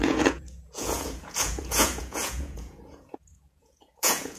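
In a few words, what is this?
eating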